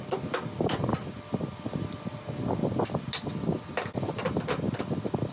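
Wooden bird-feeder kit pieces being handled on a workbench: irregular clacks and knocks as panels and dowels are picked up and set down, with rustling between them.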